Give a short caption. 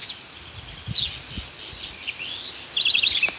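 Small birds chirping on and off throughout: many short, high calls over a faint outdoor hiss.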